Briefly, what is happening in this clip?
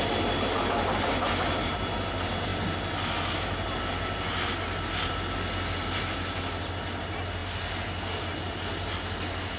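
Twin diesel locomotives, led by a WDG4 (EMD GT46MAC), passing close with a heavy engine drone and thin wheel squeal, hauling loaded BTPN tank wagons.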